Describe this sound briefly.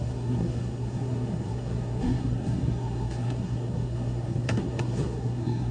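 Steady low mechanical hum.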